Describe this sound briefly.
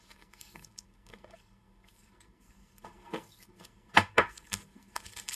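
Foil wrapper of a Donruss Optic football card pack being torn open and crinkled.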